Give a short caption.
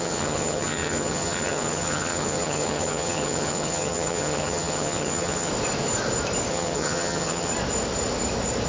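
Crickets chirping in a steady, finely pulsed high trill, with a few faint short chirps underneath.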